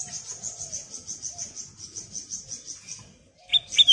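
A rapid, high-pitched pulsed trill of about eight pulses a second runs for about three seconds, with soft low chirps under it. Near the end, a caged kutilang emas bulbul gives two or three loud, sharp whistled notes.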